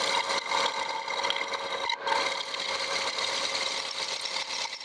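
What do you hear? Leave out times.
Metal lathe turning the crown onto a 250 mm steel pulley rim, the tool feeding at a one-degree angle: steady cutting noise with a high whine.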